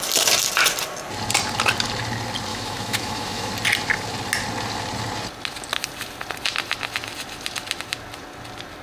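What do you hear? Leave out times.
Chef's knife cutting through a head of raw cabbage on a cutting board: crisp crunching cuts and knife taps against the board, in runs of quick strokes.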